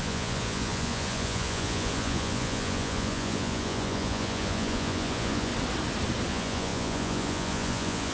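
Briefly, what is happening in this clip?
Waterfall on the Borovniščica stream in Pekel Gorge, a steady even rush of falling water.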